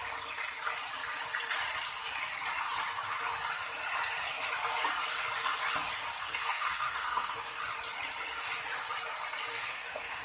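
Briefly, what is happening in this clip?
Pork pieces frying in hot oil in a wok.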